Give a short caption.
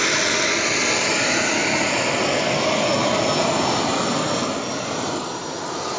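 Steady engine drone with a thin high whine above it.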